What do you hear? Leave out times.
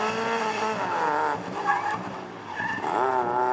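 Fiat Seicento's small petrol engine revving up and down as it is thrown round a tight slalom.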